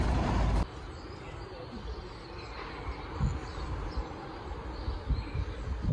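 A car driving past on a town street, cut off abruptly about a second in. Then quiet outdoor ambience with faint birdsong and a few soft low thumps.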